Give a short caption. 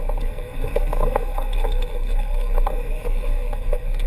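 Sportfishing boat's engine running steadily in gear, with water splashing at the stern and scattered knocks throughout.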